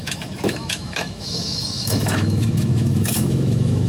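A few light knocks of a plywood panel being handled against a truck's wooden body frame. From about halfway, a steady low motor hum sets in under them.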